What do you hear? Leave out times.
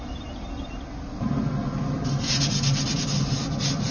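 Wooden pizza peel scraping and rubbing as a calzone is slid off it onto a pan inside a pellet grill.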